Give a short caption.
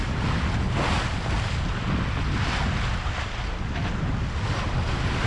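Wind buffeting the microphone over water rushing and splashing along a sailboat's hull while under sail.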